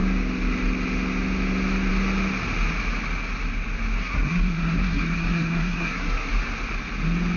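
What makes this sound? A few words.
car engine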